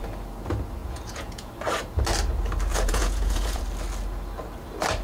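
Mostly quiet, with a few faint rustles and soft taps of a cardboard trading-card box and cards being handled, the clearest just before the end.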